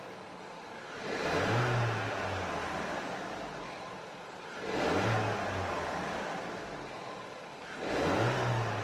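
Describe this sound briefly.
VW Golf Mk VII 1.4 TSI turbocharged four-cylinder petrol engine idling.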